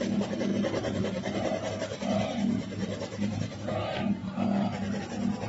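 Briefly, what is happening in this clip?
Graphite pencil shading on paper.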